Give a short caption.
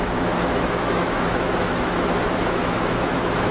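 Jetmelter stack melter aluminum melting furnace running: a loud, steady rushing noise with a low hum underneath, unchanging throughout.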